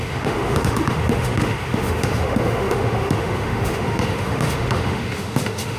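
A quick, irregular run of sharp knocks and clacks, several a second, like hard objects or balls striking and bouncing, over a low background hubbub.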